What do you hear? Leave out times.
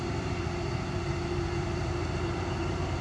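Diesel engine of a laden Mitsubishi Fuso truck pulling steadily up a steep grade.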